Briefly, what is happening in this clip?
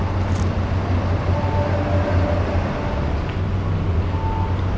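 Street traffic.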